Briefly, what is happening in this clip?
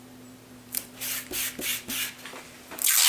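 Hands handling a large ash slab and wooden tools: a run of short, irregular scrapes, rubs and knocks of wood sliding on wood.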